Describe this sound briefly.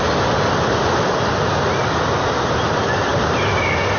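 Steady rush of running water, with birds calling over it in scattered clusters of short, high chirping notes that come and go.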